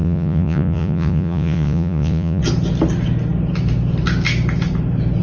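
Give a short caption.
Kitchen shears snipping through snow crab leg shells, with the shells cracked and picked by hand: scattered sharp clicks, snips and crunches.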